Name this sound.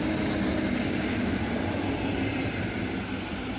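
passenger train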